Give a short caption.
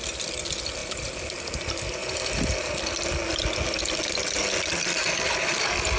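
RC4WD Trail Finder 2 scale RC truck's electric motor and gearbox whining steadily as it crawls over loose slate, growing gradually louder as it comes closer, with many small clicks and clatters from its tyres on the slate pieces.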